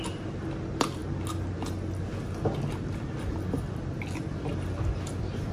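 Close-up eating sounds: wet chewing and sticky lip smacks, with fingers tearing grilled chicken apart on a wooden board. Scattered sharp clicks, the loudest about half a second in and near the end, over a steady low hum.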